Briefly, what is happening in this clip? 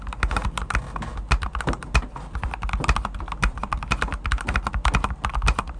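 Fast, continuous typing on a Nimbleback NB681 mechanical keyboard with Gateron Yellow Pro linear switches and Mars doubleshot PBT Cherry-profile keycaps: a dense, unbroken run of keystroke clacks.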